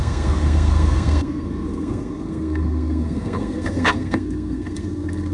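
Garbage truck engine running with a steady low hum. The sound changes abruptly under one and a half seconds in, and a few short clanks come about three and a half seconds in.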